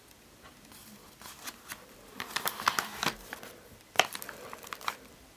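Paper pages of a handmade picture book crinkling and rustling as a page is turned by hand: a run of crackles, loudest about halfway through and again a little later.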